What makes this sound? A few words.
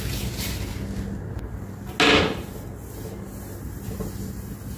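knock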